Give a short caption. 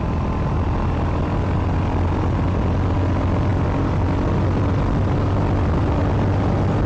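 Royal Enfield Hunter 350's single-cylinder engine running at road speed, with steady wind noise on the microphone.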